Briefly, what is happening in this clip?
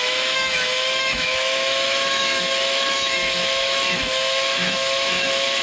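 Electric angle grinder spinning up and cutting into the hard keratin sheath of a freshly removed cow horn, its whine steady with slight dips under load.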